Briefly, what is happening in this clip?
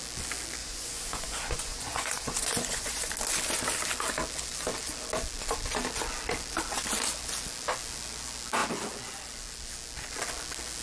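Trading-card boxes being handled and opened by hand: crinkling wrap and cardboard, with scattered sharp clicks and knocks as the boxes are moved about.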